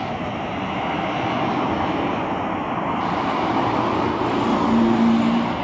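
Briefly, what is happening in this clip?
Street traffic noise from road vehicles on a city street.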